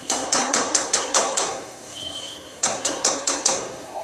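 An iron door rapped on in two quick runs of knocks, about seven and then about six, each run with a faint metallic ring.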